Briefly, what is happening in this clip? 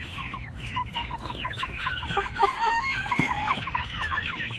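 A flock of young chickens clucking and cheeping together in a busy, continuous chatter.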